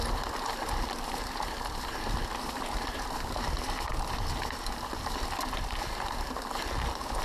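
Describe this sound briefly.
Mountain bike riding a gravel forest track: tyres crunching over gravel, with scattered clicks and rattles from the bike. A low, fluctuating rumble of wind buffets the camera microphone.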